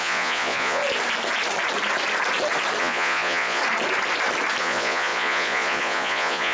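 Theatre audience applauding: many hands clapping, breaking out all at once and holding steady.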